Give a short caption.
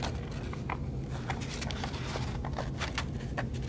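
Small scissors cutting paper: faint, irregular snips and blade clicks as the paper is turned and cut along an outline.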